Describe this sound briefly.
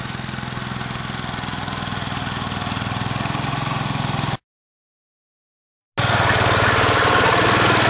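Kohler K-241A 10 hp single-cylinder engine of a Cub Cadet 107 garden tractor running under load while plowing snow.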